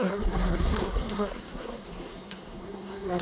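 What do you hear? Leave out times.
Buckfast honeybees buzzing over an open hive as a frame thick with bees is lifted out: a steady hum, with single bees flying close by whose buzz wavers up and down in pitch, and a few light clicks.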